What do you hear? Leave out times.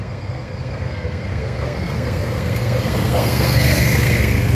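Escort motorcycles and a lead car driving slowly past at the head of a bicycle race.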